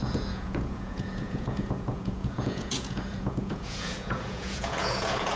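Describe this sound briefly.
Small irregular clicks and taps of paint pens and painted stones being handled on a cutting mat, over a low steady hum.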